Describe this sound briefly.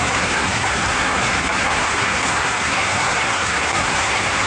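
Steady rain falling during a thunderstorm.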